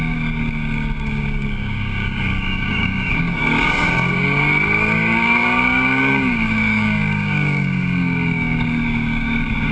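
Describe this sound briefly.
Motorcycle engine heard onboard while riding, its revs rising and falling through the bends.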